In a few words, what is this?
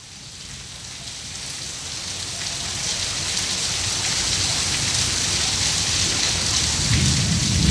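rain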